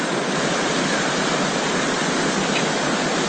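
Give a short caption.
Whitewater rapids rushing steadily around a kayak in the river, with a few faint knocks.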